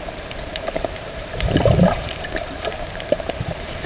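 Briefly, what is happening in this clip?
Muffled underwater sound heard through a camera's waterproof housing.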